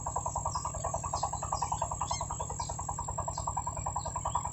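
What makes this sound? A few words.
insect chorus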